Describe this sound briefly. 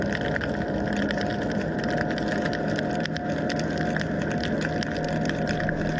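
Underwater recording: a steady mechanical drone with a low hum and a higher, constant tone, like an engine carried through the water, over a continuous fine crackle.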